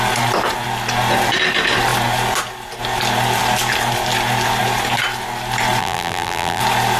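KitchenAid stand mixer running steadily, its flat beater turning through thick brownie batter in a stainless steel bowl as the eggs are beaten in, with scattered clicks and knocks over the motor hum.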